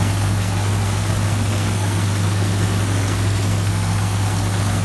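John Deere 5210 tractor's diesel engine running steadily under load, driving a Chaany straw chopper-shredder whose rotor whirs as it chops stubble into straw. A constant deep hum sits under an even rushing noise.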